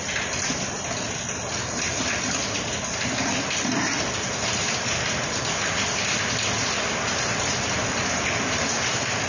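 A steady hiss with a brief louder rustle about four seconds in.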